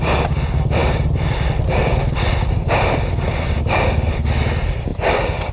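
Heavy panting breaths, about two a second, over the low, even pulsing of a 2016 Kawasaki KX450F's single-cylinder four-stroke engine idling.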